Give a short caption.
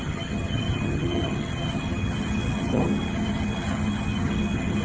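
Ferry under way: its engines running with a steady low hum over the rush of the churning propeller wash behind the stern.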